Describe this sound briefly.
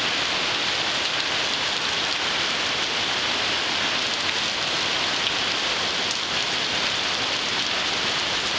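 Heavy rain falling steadily onto a lake's surface: a dense, even hiss of drops hitting the water.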